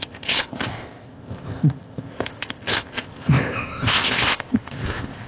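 Handling noise: a string of sharp clicks and knocks with clothing and gear rustling as a hunting crossbow is handled, then footsteps on gravel near the end.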